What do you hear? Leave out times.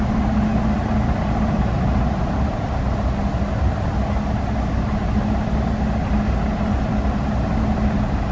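Steady low rumble of distant motor traffic, with a constant low hum.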